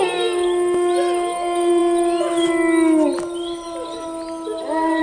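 Long drawn-out howls from several voices overlapping, held steady for a few seconds, falling away about three seconds in and rising again near the end.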